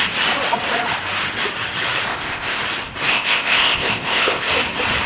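Repeated scraping strokes of a hand tool against the bark of a large log.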